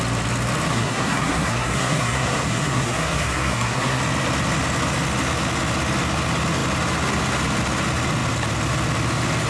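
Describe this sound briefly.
Diesel engines and silage-handling machinery running steadily as a walking-floor trailer unloads silage into a bagging machine, with a skid steer working alongside.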